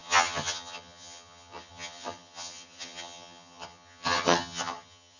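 Hotel room door being opened and let shut: clicks of the handle and latch amid rustling from the hand-held camera, with two louder knocks, one just after the start and one about four seconds in.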